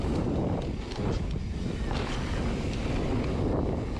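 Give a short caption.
Mountain bike descending a dirt trail at speed: continuous rumble and rattle of the tyres and bike over rough ground, mixed with wind on the microphone, swelling and dipping as the ride goes.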